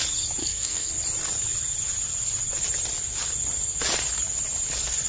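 Slow footsteps along a field path, with a few soft strokes, over a steady high-pitched insect drone.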